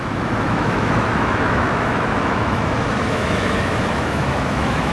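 Road traffic: cars approaching on a road, a steady rush of engine and tyre noise that swells over the first second.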